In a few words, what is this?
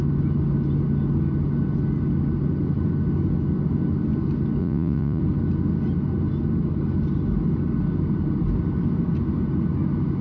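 jet engine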